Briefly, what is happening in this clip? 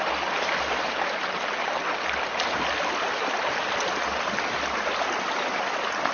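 A small stream flowing steadily.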